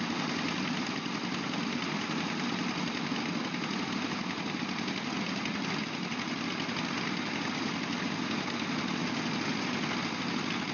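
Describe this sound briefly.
Small engines of portable concrete mixers running steadily, the drums turning as concrete is mixed and tipped out, a constant even engine beat without let-up.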